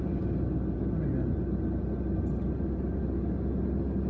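Steady low rumble of a car's engine and tyres on the road from inside the moving car, with a brief tick about two and a half seconds in.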